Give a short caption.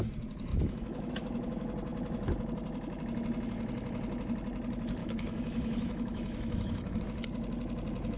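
Small boat's outboard motor idling steadily.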